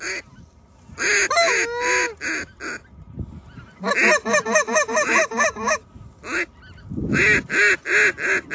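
Goose honking in quick runs of short honks and clucks, four strings of calls with brief gaps between them.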